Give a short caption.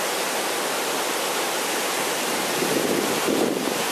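A waterfall in high flow.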